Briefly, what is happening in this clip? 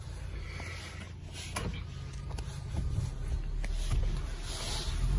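Car engine idling just after a cold start, heard from inside the cabin as a steady low hum, with a couple of sharp clicks.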